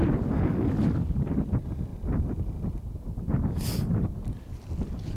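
Wind buffeting the microphone: an uneven low rumble, with a brief hiss about three and a half seconds in.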